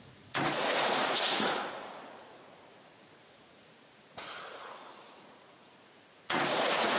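Two rifle shots from a 5.56 AR-15 with a 16-inch heavy barrel, firing Wolf steel-case 55-grain ammunition, about six seconds apart. Each shot is very loud and sudden and dies away over about a second with an echo. A much softer thump comes between them.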